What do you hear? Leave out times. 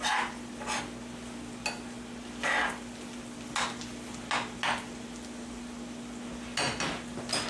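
Metal spoon stirring bacon and onions frying in a skillet.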